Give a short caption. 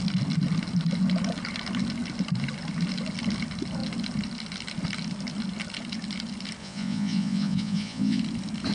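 Muffled underwater sound heard through a submerged camera.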